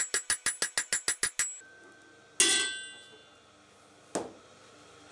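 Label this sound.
hammer on anvil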